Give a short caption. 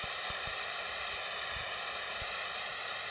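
Garden hose spraying a fine mist of water.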